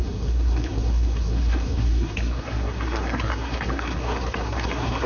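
Pork and black bean stew boiling in a wok, small bubbles popping and crackling over a steady low hum.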